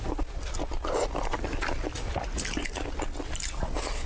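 Close-miked chewing and biting of a mouthful of stewed green beans: a dense run of small clicks and smacks over a steady low rumble.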